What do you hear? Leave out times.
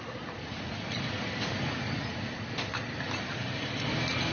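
Metal parts clinking as clutch components are handled during reassembly.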